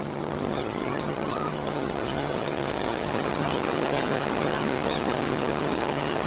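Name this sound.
waves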